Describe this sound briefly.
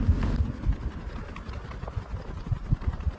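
Wind rumbling on the microphone with irregular soft knocks and footsteps as a camera is carried along an asphalt path; no motor running.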